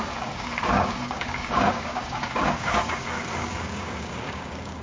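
Wheel loader's diesel engine running, with a rattling pulse about once a second; the sound fades toward the end.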